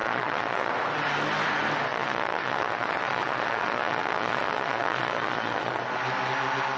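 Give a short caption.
A quadcopter's four electric motors and propellers running in flight, heard from a camera mounted right under the frame.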